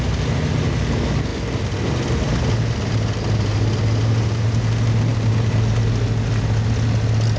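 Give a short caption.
Turbocharged Mooney's piston engine and propeller running at low power, a steady drone heard from inside the cockpit during the landing rollout.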